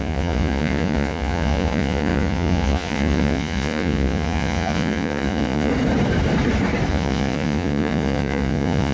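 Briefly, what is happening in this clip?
Container freight train's wagons rolling past close by at speed, a loud, steady rumble of steel wheels on the rails.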